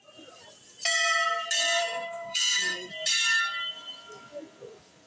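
Hanging temple bell struck four times, about once every three-quarters of a second, each stroke ringing out and fading.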